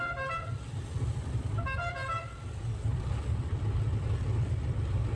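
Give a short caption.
Steady low drone of a jeepney's diesel engine and road noise, heard from inside the passenger cabin.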